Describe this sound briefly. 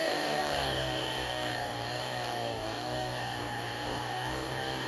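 Chainsaw cutting through a pine log, running under load at full throttle.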